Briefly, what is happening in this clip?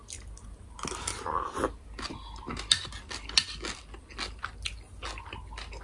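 A person chewing and crunching mouthfuls of Thai green papaya salad.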